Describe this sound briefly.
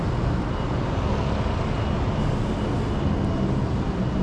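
Steady road traffic noise of a busy city street, heard from the sidewalk.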